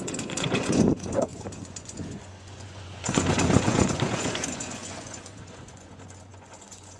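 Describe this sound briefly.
Wind buffeting the microphone of a handheld camera in several loud gusts while riding a chairlift, over a low mechanical rumble from the lift.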